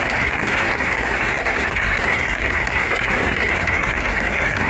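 Large audience applauding steadily: dense, even clapping.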